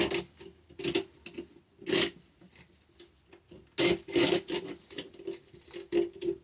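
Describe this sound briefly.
Steel parts of a Remington 870 Tac-14 pump shotgun clicking and scraping as they are pushed back into the receiver's rails during reassembly.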